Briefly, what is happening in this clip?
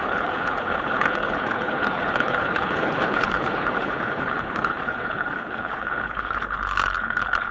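A vehicle travelling along a road: steady engine and road noise picked up by a camera mounted on it.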